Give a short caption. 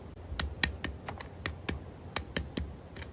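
Short wooden stick knocking roasted cashew nuts against a stone to crack the shells.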